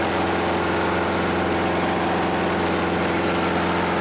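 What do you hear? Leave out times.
Piston engine and propeller of a Glasair light aircraft running at high power, heard from inside the cockpit during takeoff and climb-out.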